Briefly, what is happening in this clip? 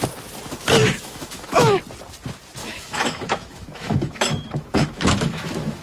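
A series of irregular knocks and thuds.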